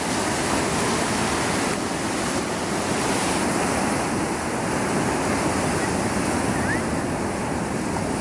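Heavy storm surf after a hurricane: big waves breaking, a steady, dense rush of water noise with no pauses.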